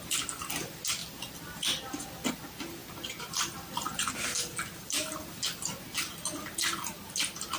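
Chewing and mouth sounds: irregular wet clicks and smacks, several a second, as a mouthful of rice and fried chicken eaten by hand is chewed.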